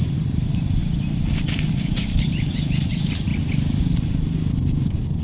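An insect's steady, high-pitched drone, one unbroken tone, over a low steady rumble, with a few faint chirps about one and a half to two and a half seconds in.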